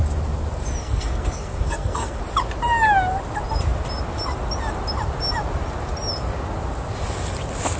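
A dog whining in a few short whines, the longest and clearest a falling whine about two and a half seconds in.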